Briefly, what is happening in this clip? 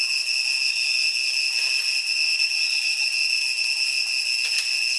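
Steady high-pitched drone of insects in the trees: one even, unbroken whine with overtones that never changes.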